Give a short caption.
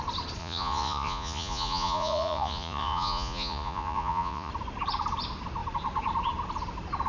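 Male maroon oriole calling.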